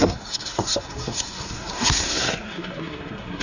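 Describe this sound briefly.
Scattered knocks and thumps of gear and footsteps on a small fishing boat's deck.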